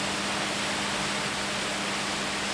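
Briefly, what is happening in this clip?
Steady drone of a light aircraft's engine and propeller in level flight: a low hum at an even pitch under a loud, constant rush of air.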